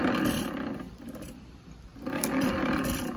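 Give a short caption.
1920 Hercules-built Economy hit-and-miss gas engine being started by hand-spinning its flywheels.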